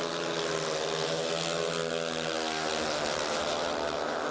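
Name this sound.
speedway motorcycle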